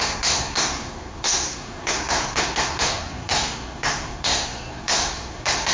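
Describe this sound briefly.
Chalk writing on a chalkboard.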